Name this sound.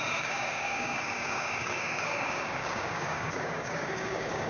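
buzzer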